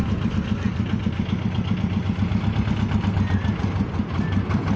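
Railroad speeder car's small engine running with a rapid, even beat as the car rolls along the track.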